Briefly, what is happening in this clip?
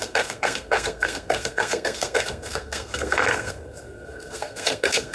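Tarot cards being shuffled by hand.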